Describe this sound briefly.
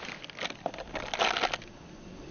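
Crinkling, crackling handling of a plastic sachet in bursts.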